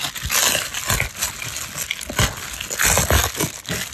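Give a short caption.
Cardboard box of a Lego set being handled and opened.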